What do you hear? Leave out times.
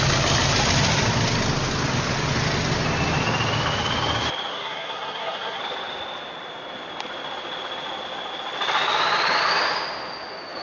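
British Rail Class 20 diesel locomotive passing under full power ('thrash'): a loud, low engine throb with a high turbocharger whistle rising in pitch, swelling to two peaks as the train goes by. After a cut, another diesel locomotive approaches more quietly.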